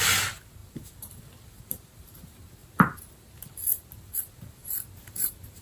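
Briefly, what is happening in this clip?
Scissors cutting through t-shirt fabric.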